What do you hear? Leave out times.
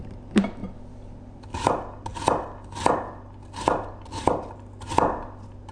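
Chef's knife chopping on a wooden cutting board.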